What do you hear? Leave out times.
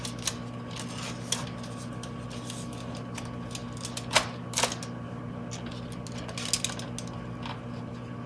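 Irregular clicks and taps of hands-on food preparation at a kitchen counter over a steady low hum.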